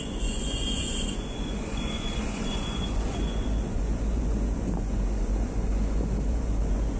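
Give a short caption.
Steady engine and road noise of a small car heard from inside the cabin while driving at an even speed.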